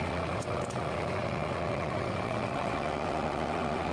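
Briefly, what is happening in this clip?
Sonalika DI 745 III tractor's three-cylinder diesel engine running steadily at working revs while its hydraulics raise the loaded tipping trolley.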